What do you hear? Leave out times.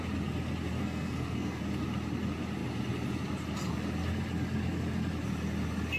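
A 2.5-ton mini excavator's small diesel engine running steadily while its boom, arm and bucket are worked hydraulically.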